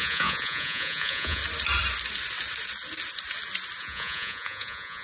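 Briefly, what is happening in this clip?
Chopped garlic sizzling in hot oil in a metal wok, stirred with a metal spatula that scrapes and knocks against the pan.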